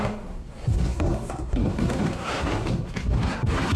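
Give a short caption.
White foam packing end caps creaking and squeaking as they are worked off a boxed network switch, with the switch's plastic bag rustling and foam scraping on cardboard. The sound is a loud, irregular run of scrapes and knocks.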